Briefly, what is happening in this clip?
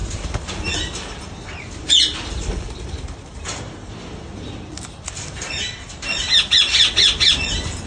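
Indian ringneck parakeets squawking.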